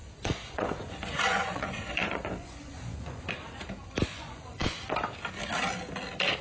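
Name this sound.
hammer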